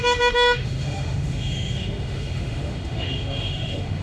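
A vehicle horn honking a quick run of short, flat-pitched toots in the first second, over a steady low background rumble.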